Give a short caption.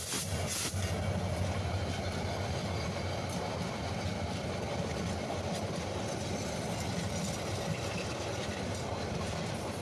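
Diesel locomotive and intercity passenger coaches passing close by at speed.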